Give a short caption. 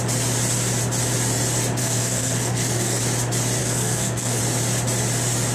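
Aerosol spray can of John Deere Blitz Black paint hissing in one steady, continuous spray.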